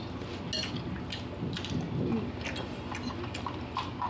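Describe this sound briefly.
Chewing.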